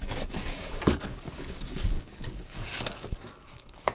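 Cardboard packaging being handled and lifted out of a box: rubbing and scraping of cardboard, with a few light knocks about a second in, at two seconds, and near the end.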